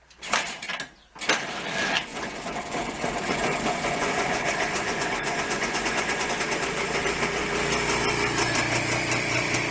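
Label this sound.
motorcycle engine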